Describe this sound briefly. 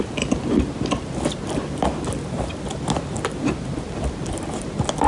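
Close-up chewing and crunching of bites from a dry, crumbly dark grey chunk, with a sharp crunch every few moments.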